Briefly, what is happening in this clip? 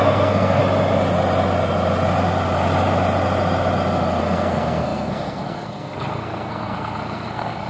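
Sonalika DI 45 RX tractor's diesel engine running steadily.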